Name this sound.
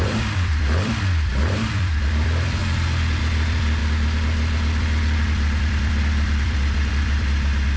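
car engine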